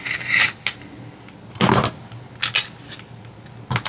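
Knife packaging being cut open and handled: a few scattered clicks and rustles, the loudest a sharp snap about two seconds in.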